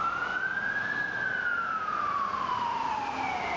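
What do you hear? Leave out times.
Emergency vehicle sirens of an ambulance and fire engine on a call.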